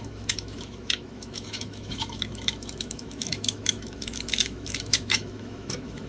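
Support material being snapped and picked off a 3D-printed plastic fan duct: irregular sharp clicks and crackles of plastic breaking and parts knocking together, over a low steady hum.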